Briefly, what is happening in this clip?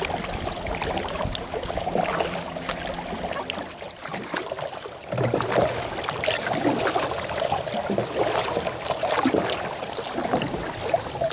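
Kayak paddling: water splashing and lapping close to the microphone in irregular strokes, with small clicks and drips.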